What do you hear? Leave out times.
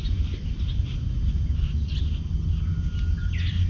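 Outdoor ambience: a steady low rumble with small birds chirping faintly now and then.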